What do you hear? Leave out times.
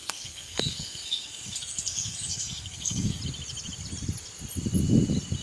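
Wild birds singing in trilled, chattering phrases over a steady high insect whine.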